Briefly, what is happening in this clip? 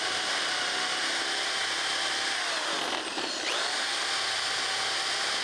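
Electric drill running steadily as its bit bores down through a stack of paperback books, chewing the paper into shreds.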